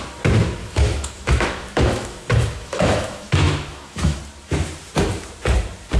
Walking up wooden stairs in cement hallway
walking up a wooden staircase with turns in a concrete stairwell Recorded with iPhone 12
footsteps, stairs, steps, walk, walking